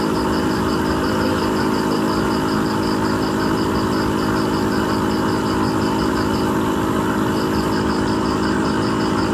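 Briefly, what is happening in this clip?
Aquarium pump running: a steady mechanical hum with a hiss under it. Over it, a fast, high-pitched pulsing trill comes and goes in several stretches.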